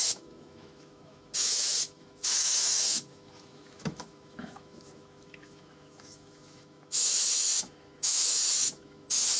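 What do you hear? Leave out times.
Airbrush spraying in many short hissing bursts, switched on and off in quick succession.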